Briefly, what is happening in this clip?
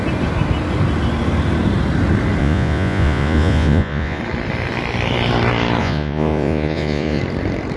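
Road traffic running steadily, with engines and several short car-horn toots through it.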